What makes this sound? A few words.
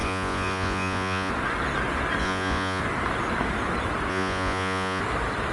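outdoor ambience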